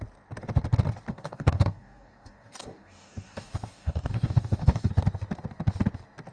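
Typing on a computer keyboard: two quick runs of keystrokes, with a pause of a second or so between them.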